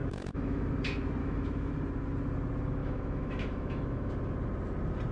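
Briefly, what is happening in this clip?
Screwdriver and small metal and plastic parts clicking and tapping as shock absorbers are unbolted and pulled off a Losi 8ight RC buggy's shock tower.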